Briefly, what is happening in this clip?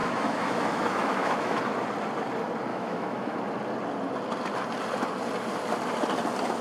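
Traffic on a wet, slushy road.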